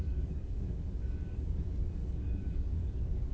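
Bedside heart monitor beeping in time with a slow pulse of about 50 beats a minute: four short two-tone beeps a little over a second apart, over a low steady hum.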